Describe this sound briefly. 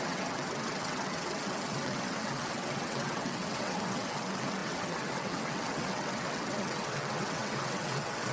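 Steady helicopter engine and rotor noise on an aerial camera's live feed: an even rushing with a constant low hum and no breaks.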